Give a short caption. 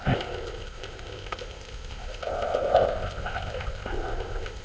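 Muffled snorkel breathing heard underwater.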